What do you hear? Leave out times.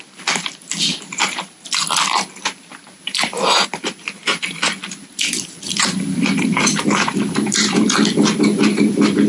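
Eating sounds of Korean cold noodles (naengmyeon).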